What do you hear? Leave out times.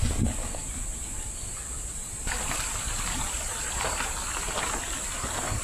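Outdoor trail ambience: a steady high-pitched insect chorus.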